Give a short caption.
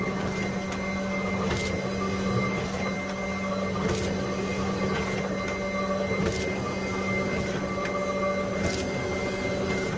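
Multi-colour rotary label printing press running steadily.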